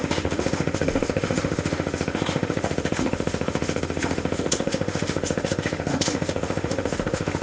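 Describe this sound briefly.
A boat's inboard engine idling, a steady, rapid chugging with an even pulse and faint clicks over it.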